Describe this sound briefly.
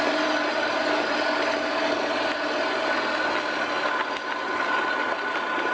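Kei truck on the move, heard from beside its front wheel.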